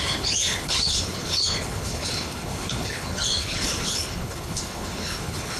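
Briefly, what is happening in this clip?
Birds squawking and chattering loudly in a busy, continuous jumble of shrill calls.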